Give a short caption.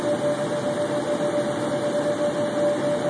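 Steady in-flight cabin noise of an Embraer Phenom 100 light jet: an even rush of airflow and engine noise with one strong, steady hum that wavers slightly in loudness.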